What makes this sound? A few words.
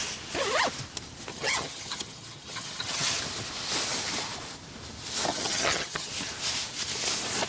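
jacket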